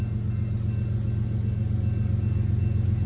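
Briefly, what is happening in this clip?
Norfolk Southern diesel freight locomotive approaching with a RoadRailer train, its low rumble growing steadily louder.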